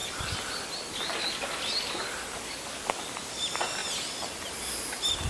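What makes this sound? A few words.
birds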